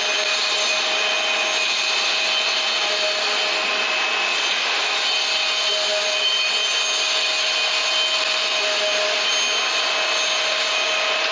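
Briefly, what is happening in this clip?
Steady mechanical hum and hiss with a few constant tones, from the hydraulic drive of a CNC hydraulic die forging hammer running. No hammer blows are struck.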